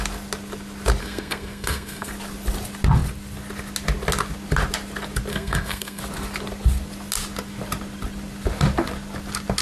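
Hard plastic parts of a Dyson DC08 vacuum cleaner's motor housing and its power cord being handled and tucked in, giving scattered clicks and knocks, the loudest about three seconds in.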